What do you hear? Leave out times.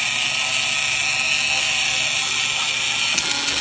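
Toy walking robot's gear motor running with a ratcheting, clicking whir that starts suddenly and stays steady, while the robot fails to walk for a cause not yet found.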